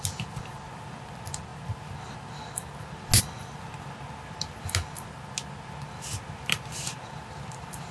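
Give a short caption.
Plastic building bricks clicking as they are fitted and pressed together by hand.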